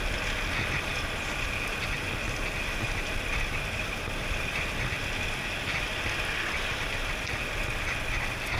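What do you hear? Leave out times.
Wind rushing over the microphone and road noise from a bicycle riding along a paved road.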